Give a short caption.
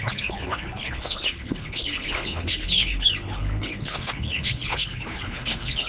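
Partridges calling: many short chirps throughout.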